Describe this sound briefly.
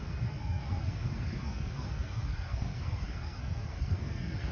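Wind buffeting the microphone outdoors, a gusting low rumble.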